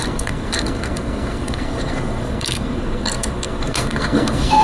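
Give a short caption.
Small hard plastic miniature toys clicking and rattling against each other and the plastic compartment box as they are handled, a dozen or so separate clicks over the steady low rumble of a moving subway train.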